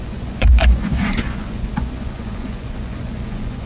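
Computer mouse clicks: a few short clicks, the loudest about half a second in with a low thump under it, then single fainter clicks around two seconds in and near the end.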